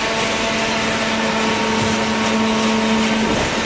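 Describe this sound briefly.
Horizontal cardboard baling press running: a steady machine hum with a constant whine over a rushing noise.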